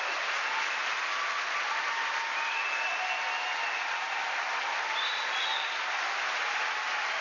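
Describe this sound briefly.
Large audience applauding steadily, a dense, sustained clapping.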